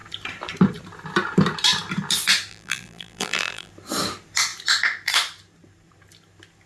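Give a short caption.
Metal spoon clinking and scraping against a thin aluminium ramen pot.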